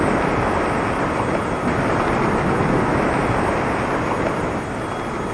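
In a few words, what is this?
explosion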